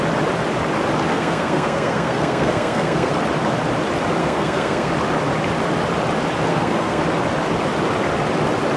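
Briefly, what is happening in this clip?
Shallow rocky stream rushing over stones in small cascades, a steady, even flow of water that does not change.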